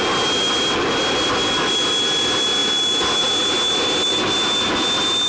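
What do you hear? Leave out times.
Small jet engine on a bike running loud and steady, with a high whine that climbs slowly in pitch.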